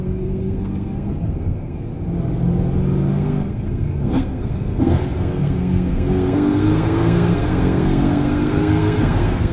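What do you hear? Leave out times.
BMW E92 M3's naturally aspirated 4.0-litre V8 heard from inside the cabin while driving, its note climbing with the revs and dropping back at each gear change.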